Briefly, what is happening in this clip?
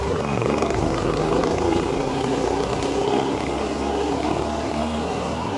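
Harley-Davidson Milwaukee-Eight V-twin with a Rocket 474 cam and a louvered-baffle 2-into-2 exhaust, running on a dyno.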